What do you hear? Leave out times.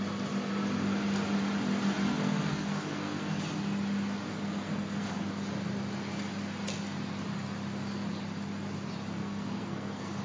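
A steady low mechanical hum over a constant hiss.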